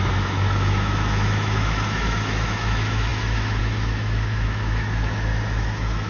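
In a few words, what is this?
truck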